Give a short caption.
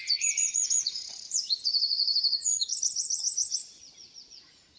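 Songbirds singing: several overlapping phrases of quick, high, repeated notes and trills, loudest in spells with quieter gaps between.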